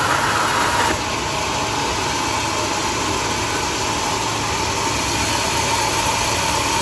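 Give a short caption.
Homemade band sawmill cutting through a large mahogany log: a steady, loud machine and blade noise.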